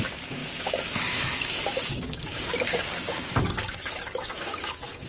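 Cold water from a kitchen tap running over rice noodles in a metal sieve in a stainless steel sink. After about two seconds the flow gives way to water draining and dripping through the sieve, with a dull knock a little after halfway.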